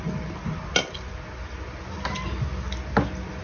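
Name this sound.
tableware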